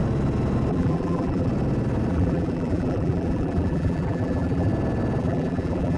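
Helicopter in flight heard from inside the cabin: a loud, steady drone of engine and rotor, with a few thin, steady whining tones above it.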